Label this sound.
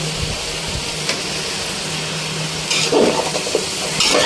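spatula stirring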